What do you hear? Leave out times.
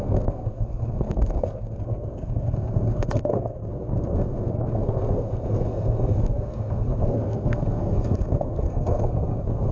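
Wind and trail rumble on the camera of a mountain bike ridden along a dirt singletrack: a steady low rumble.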